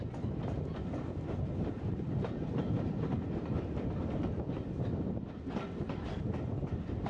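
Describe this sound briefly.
Passenger carriage of a steam-hauled heritage train running along the line, with a continuous rumble and wheels clicking over the rail joints, heard from an open carriage window.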